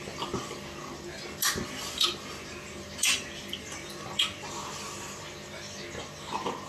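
Mouth sounds of someone drinking a thick milkshake from a glass: quiet sips and swallows, with a few short sharp smacks spread over the middle few seconds.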